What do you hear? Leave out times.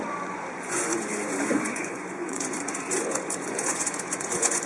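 Sealed plastic trading-card pack wrapper crinkling and rustling as fingers work at its seams, which are hard to open.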